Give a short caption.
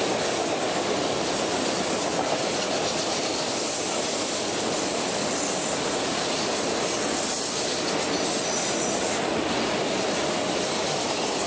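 Canadian National freight train cars rolling past: a loud, steady noise of steel wheels on rail.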